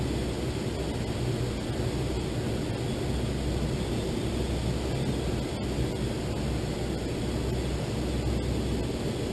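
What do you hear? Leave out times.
Steady rush of airflow past a glider's canopy and fuselage, heard inside the cockpit during unpowered flight.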